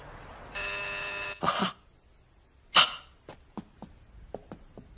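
A doorbell button clicks as it is pressed, and a door buzzer sounds steadily for about a second. Two sharp knocks follow, then a run of light, quick footsteps.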